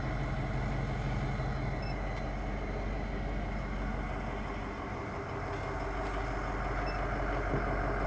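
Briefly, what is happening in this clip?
The International VT365 V8 turbo-diesel of an IC CE200 school bus idling steadily.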